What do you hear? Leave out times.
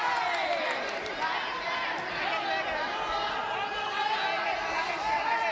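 Many voices shouting over one another throughout: the crowd and cornermen yelling during a kickboxing bout. Sharp smacks of kicks and punches landing cut through now and then.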